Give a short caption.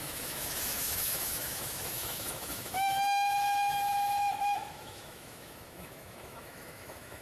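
FS Gr 685 steam locomotive and its coaches passing.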